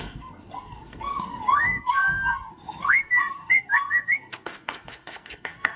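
Young puppies whining and yipping in short, high, arching cries through the middle. Near the end comes a quick run of sharp clicks or claps.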